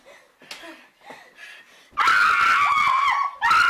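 A child screaming loud and high for about a second and a half, then again briefly near the end, during play wrestling. Short snickering laughs come before it.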